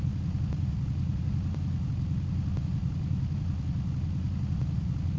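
Lifted Chevy Blazer's engine idling: a steady low rumble that holds even throughout.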